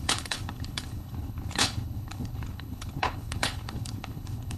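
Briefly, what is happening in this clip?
Wood fire crackling in a fireplace: irregular sharp pops and snaps, some much louder than others, over a steady low rumble.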